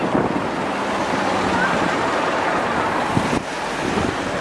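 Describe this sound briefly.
Wind blowing over the microphone in low, rumbling gusts, over a steady rushing hiss of open seaside air.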